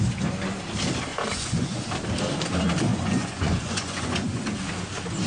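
Scattered clicks, knocks and rustling as people move about and handle papers at a wooden lectern, over low murmured voices.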